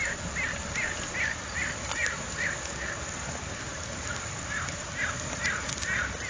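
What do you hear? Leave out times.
A handheld gas torch blowing its flame into firewood in a metal brazier, a steady rushing noise.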